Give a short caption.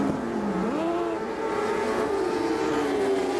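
Dwarf race cars with motorcycle engines racing on a dirt oval. Several engines run at once, their pitch rising on the straights and falling into the turns, over and over, as the pack passes.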